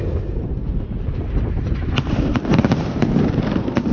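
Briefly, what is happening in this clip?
Aerial fireworks display.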